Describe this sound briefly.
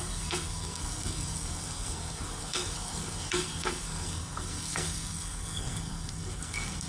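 Sliced shallots, green chilies and bitter gourd frying in oil, sizzling steadily, while a wooden spatula stirs them with frequent sharp clicks and scrapes against the pan.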